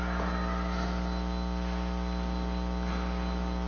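Steady electrical mains hum on the audio feed: a low, unchanging buzz with a ladder of overtones that covers the room sound.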